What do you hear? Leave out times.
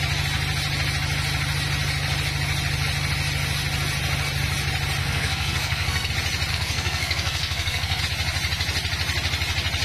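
Horizontal band sawmill running steadily, its blade sawing lengthwise through a dry, rotten log, with a constant low hum under a steady cutting hiss.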